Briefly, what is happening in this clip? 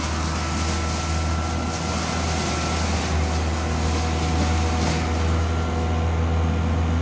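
CAT 299D3 compact track loader's diesel engine running steadily under load with its CIMAF forestry mulcher drum spinning: a deep, even drone with a hiss over it, and now and then a short burst of noise as brush goes through the mulcher.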